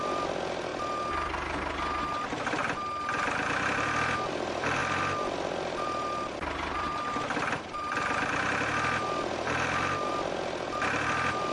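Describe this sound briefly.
Truck reversing sound: a regular series of short reversing beeps at one pitch over a steady engine rumble.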